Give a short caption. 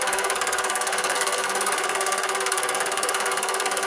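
Cine film projector running steadily, with a constant mechanical hum and a thin high whine.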